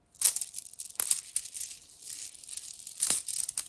Sound effects > Objects / House appliances
A string of manipulated beads. This sound can be used to recite the rosary or even to go to market, gently waving a bag of beads. * No background noise. * No reverb nor echo. * Clean sound, close range. Recorded with Iphone or Thomann micro t.bone SC 420.